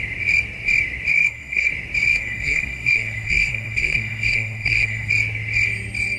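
Cricket chirping: a high, even chirp repeating about two and a half times a second over a faint low hum, fading out near the end.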